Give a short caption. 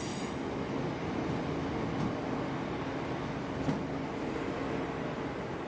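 Train wheels squealing against the rails as a train moves through the station, over a steady rumble of running wheels.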